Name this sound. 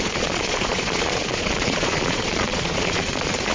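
rain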